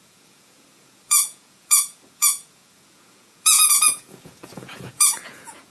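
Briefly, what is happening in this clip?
Tiny rubber duck squeak toy squeezed by hand, giving long runs of a fast, fluttering high squeak broken by pauses.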